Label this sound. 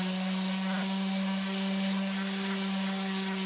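orbital sander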